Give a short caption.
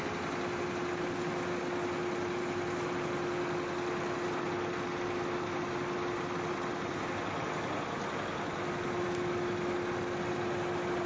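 YES-700GX band sawmill running steadily: a constant mechanical hum with one steady whining tone.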